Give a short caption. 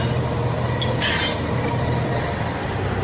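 Metal lathe turning a cast truck wheel hub: the machine hums with a few sharp clicks.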